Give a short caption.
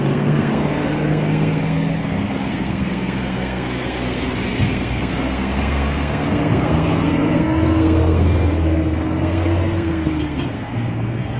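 Road traffic: motor vehicle engines running and passing.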